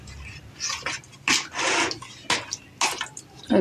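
Metal spoon stirring chicken pieces through a thick yogurt marinade in a plastic bowl: three sharp clicks of the spoon against the bowl, with softer wet stirring noise between them.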